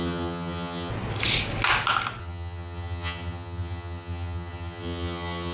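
A short rustle, then two sharp clicks in quick succession about one and a half seconds in and a fainter click a little later, over a steady low hum: handling noise as the freshly thrown bowl on its bat is taken off the wheel to be set aside.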